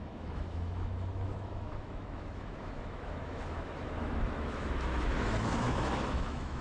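A car passing on the street, its tyre and engine noise swelling to a peak about six seconds in and then fading, over a low steady rumble of traffic.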